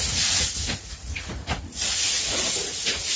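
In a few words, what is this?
rustling noise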